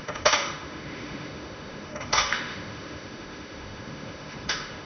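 Relays in a QuantAsylum QA450 programmable load clicking three times, about two seconds apart, as the automated test switches the load.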